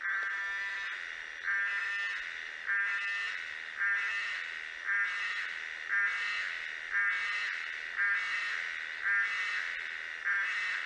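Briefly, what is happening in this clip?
Cicadas singing.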